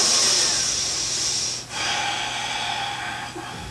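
A woman breathing audibly in a quiet room: one long breath of about two seconds, then a second, fainter breath.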